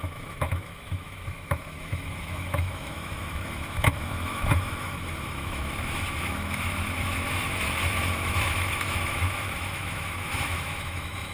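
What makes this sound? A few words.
dirt bike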